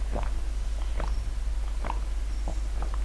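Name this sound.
swallowing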